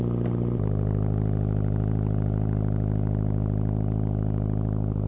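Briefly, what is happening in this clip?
Subaru VB WRX's 2.4-litre turbocharged flat-four with a Tomei Expreme full titanium exhaust, starting from cold.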